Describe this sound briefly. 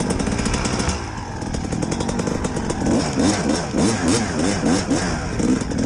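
Kawasaki dirt bike engine heard from the rider's position, revving up and dropping back again and again as the throttle is opened and closed.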